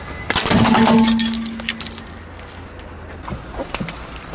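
A car tyre crushing a brittle object on asphalt: a loud burst of cracking and snapping about half a second in, lasting about a second and a half, with a brief ringing note fading out. A second crunch starts at the very end.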